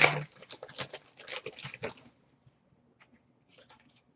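Crinkling and rustling of trading cards and their foil pack wrapper being handled, for about two seconds. Then it goes almost silent, with a few faint ticks.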